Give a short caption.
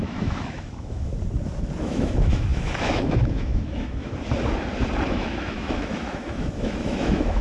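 Wind buffeting the microphone as a snowboard slides down a groomed slope, its edges scraping over the snow and swelling louder with each turn.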